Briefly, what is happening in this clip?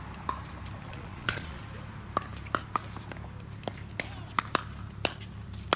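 A pickleball rally.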